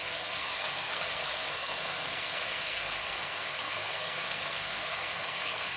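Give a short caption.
Boneless chicken cubes sizzling steadily in hot oil in a wok.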